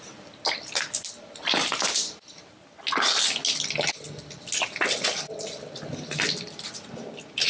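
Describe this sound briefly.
Water dripping, single drops falling at irregular intervals with quiet between them.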